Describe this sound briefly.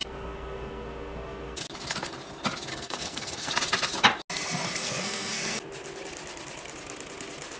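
Water sounds at a bathroom sink in short cuts.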